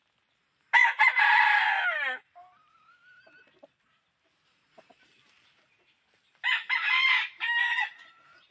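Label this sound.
rooster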